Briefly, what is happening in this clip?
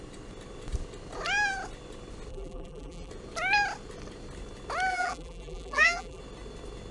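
Domestic cat meowing repeatedly.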